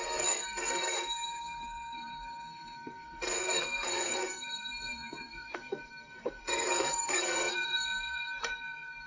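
Telephone bell ringing in the British double-ring pattern: three pairs of short rings, about three seconds apart.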